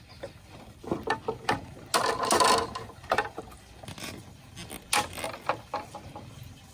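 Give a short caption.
Machete blade chopping and notching a wooden stick: sharp wooden knocks in short clusters.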